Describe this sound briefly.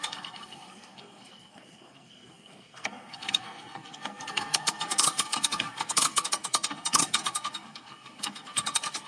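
Rapid mechanical clicking and ratcheting from an old Honda Supra single-cylinder four-stroke motorcycle engine being turned over to work its oil pump, checking that oil rises towards the cylinder head.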